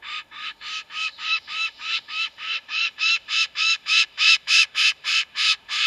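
Peregrine falcon giving a long run of repeated calls, about three a second, growing louder toward the end.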